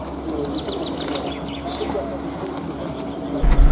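Birds calling faintly, a few scattered chirps and calls over quiet outdoor background. Near the end it cuts abruptly to a 4x4's engine and road noise, much louder, heard from inside the cabin.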